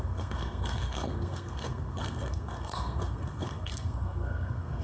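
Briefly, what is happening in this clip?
Close-up crunching and chewing of wet white Turkistan clay paste in the mouth, with sharp irregular crunches scattered through over a steady low hum.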